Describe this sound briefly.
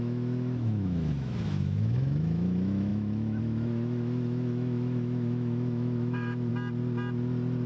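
Ford Explorer engine revving hard with its wheels spinning in deep mud, stuck fast.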